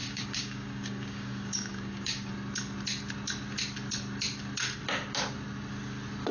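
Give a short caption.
Sharp clicks and snaps of hand-tool work on PEX water line as a piece is trimmed off.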